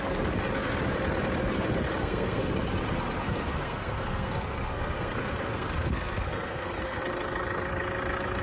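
Vehicle engine running at low speed on a dirt track, a steady low rumble with a faint constant hum. A single sharp knock about five and a half seconds in.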